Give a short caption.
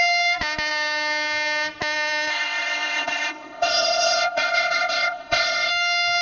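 Electroputere 060-DA (ST43) diesel-electric locomotive sounding its multi-tone horn in a run of long blasts.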